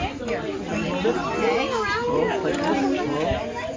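Indistinct chatter of many children's voices talking at once, with no single voice standing out.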